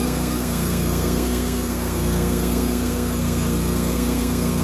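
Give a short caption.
Wood-Mizer band sawmill running steadily, its engine humming as the band blade feeds into a black cherry log. The cut is going slowly through cross grain, which the sawyer puts down to a blade that has lost its edge.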